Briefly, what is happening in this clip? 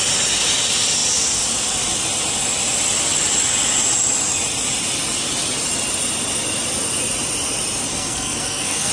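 PP tube extrusion line running: a steady hissing machine noise.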